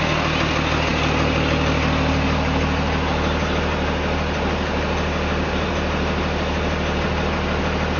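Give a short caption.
Diesel engine of a Bronto Skylift aerial-platform fire truck idling steadily, at an unchanging speed.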